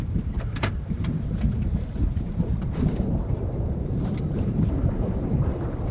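Wind rumbling on the microphone aboard a small open boat at sea, with a few sharp knocks from handling at the open fish box.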